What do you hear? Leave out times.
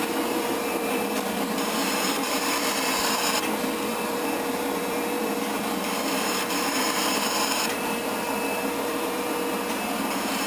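24-inch Rockford hydraulic shaper cutting metal: a steady machine drone with a constant hum.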